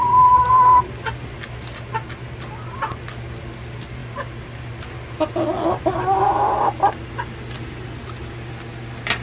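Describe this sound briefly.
Young Rhode Island Red hens calling.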